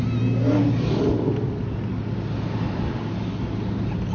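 Car engine running steadily at cruising speed, heard from inside the cabin as a continuous low drone. A brief wavering higher-pitched sound rises over it about a second in.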